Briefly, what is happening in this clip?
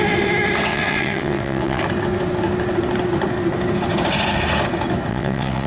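Palmgren bench drill press running with a long 3/16-inch bit grinding its way down into a stone block under water coolant, drilling a pipe's drawhole.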